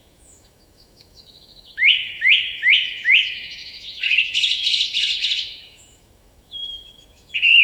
Sound effects > Animals
Beautiful birdsong 3
ambience, background, birds, birdsong, calm, environmental, European-forest, field-recording, forest, natural, nature, outdoor, peaceful, Poland, rural, singing, soundscape